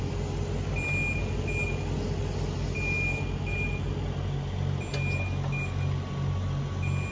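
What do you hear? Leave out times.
Volvo EC18D mini excavator's diesel engine running steadily, its note wavering in places as the arm and tracks are worked.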